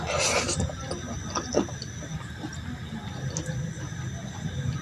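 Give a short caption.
Soft, wet sounds of eating by hand: fingers squishing and scooping curry and rice.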